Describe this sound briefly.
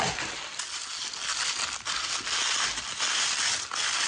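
Thin white wrapping paper crinkling and rustling as a gift is unwrapped by hand, in uneven bursts of crackle.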